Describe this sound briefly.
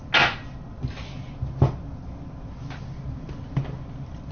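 Hands handling sealed hockey card boxes and cards on a glass counter: a few short knocks and taps.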